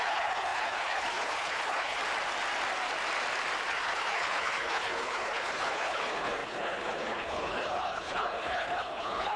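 Football stadium crowd cheering and applauding a penalty goal just scored, a steady wash of crowd noise with faint voices in it.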